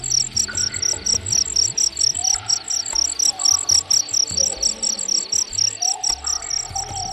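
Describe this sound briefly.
Crickets chirping in a fast, continuous trill, a steady night-insect chorus. Fainter low sounds come and go beneath it.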